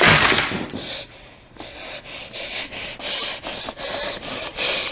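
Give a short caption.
Rustling and scraping as a folded cardboard game board and paper money are handled and moved over a table.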